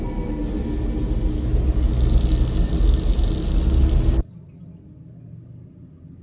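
Water running from a washbasin tap into the sink, growing louder, then cut off abruptly a little over halfway through as the tap is shut.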